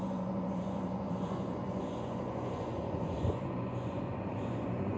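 BharatBenz tipper truck's diesel engine held at raised, steady revs to power the hydraulic hoist as the dump bed tips up, with a scraping, rubbing noise over the steady hum.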